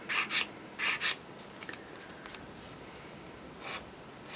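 Sanding stick rasping in short strokes against the plastic of a 1:48 model kit fuselage half, taking down the sprue gate nubs. The two strongest strokes come in the first second and a half, and two fainter ones come near the end.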